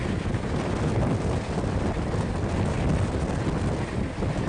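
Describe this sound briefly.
An electric-hauled Rajdhani Express of LHB coaches rushing past on the adjacent track, close to the microphone.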